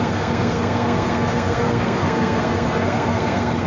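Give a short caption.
Four-colour stack-type flexo printing machine running, printing aluminium foil: a steady, even machine noise with a few steady tones in it.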